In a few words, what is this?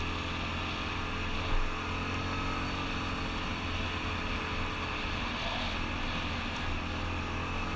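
ATV engine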